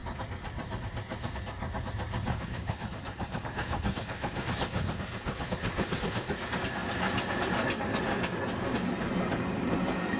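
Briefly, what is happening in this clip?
Steam locomotive gives two short whistle toots.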